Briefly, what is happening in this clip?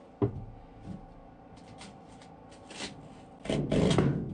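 Irregular knocks, bumps and scrapes of wood and metal being handled close by.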